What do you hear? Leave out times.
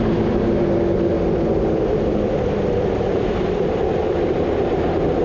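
A vehicle engine running steadily while driving, its hum rising and falling gently as speed changes, under a constant rumble of tyres on a dirt road.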